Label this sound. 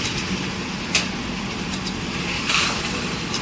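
popcorn caramelizer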